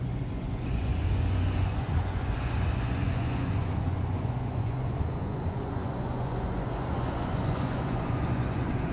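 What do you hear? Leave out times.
City bus engine running with a steady low hum.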